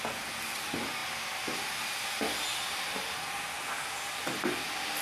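Footsteps climbing a concrete staircase, a soft knock about every three-quarters of a second, over a steady hiss, with a sharper click near the end.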